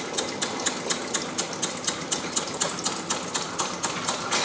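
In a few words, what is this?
engine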